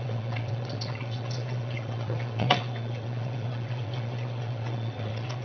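Close-up eating sounds: sparse small clicks and ticks of fingers picking crab meat from the shell and eating rice by hand, with faint chewing, and one sharper click about two and a half seconds in. A steady low hum lies under it all.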